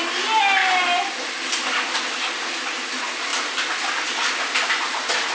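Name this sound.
water tap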